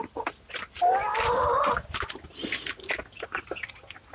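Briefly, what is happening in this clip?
FFG chickens pecking at feed in a pan feeder: faint, irregular ticks.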